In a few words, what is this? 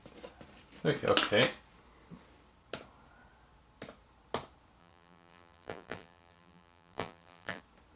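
computer keyboard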